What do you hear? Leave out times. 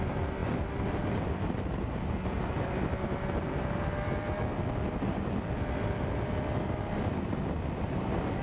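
Motorcycle riding at highway speed, heavy wind rush on the rider-mounted microphone over the engine.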